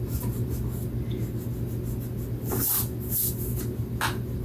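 Eraser rubbing pencil lines off drawing paper in quick back-and-forth strokes, with a few louder swipes about three seconds in.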